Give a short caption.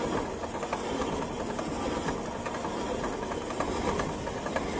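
Horizontal milling machine running, its convex form milling cutter cutting a concave groove dry into a cast iron block: a steady, even machining noise with a fast, fine rattle of the cutter teeth over a constant hum.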